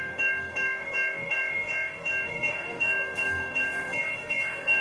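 Railroad grade crossing bell ringing rapidly, nearly three strokes a second, as the crossing gates lower to warn of an approaching train; the ringing cuts off near the end.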